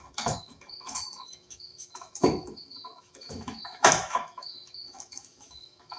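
Clicks, knocks and rustles of stiff insulated copper wires and a wall switch being handled and folded back into a plastic electrical box, with the loudest knocks about half a second, two, and three and a half seconds in. Behind them a cricket chirps steadily, about twice a second.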